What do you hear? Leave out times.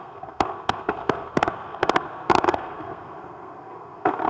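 Distant aerial fireworks: a quickening string of sharp shell bursts.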